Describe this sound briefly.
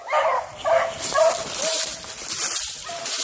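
Dog barking over and over in quick bursts.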